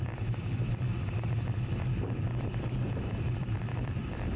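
Steady wind rush and rolling rumble on an action camera's microphone while riding a road bicycle, with a strong even low drone.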